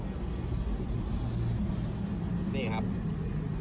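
Low, steady rumble of a motor vehicle, with a single short spoken word near the end.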